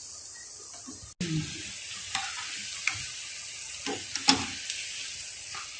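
Battered chicken pakodi deep-frying in hot oil with a steady sizzle, nearly done, while a steel ladle stirs through the pan with a few sharp clicks and scrapes. The sound breaks off briefly about a second in.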